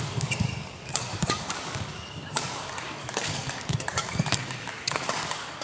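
Badminton rally: sharp cracks of rackets striking the shuttlecock every second or so, with shoes squeaking on the court and thudding footsteps.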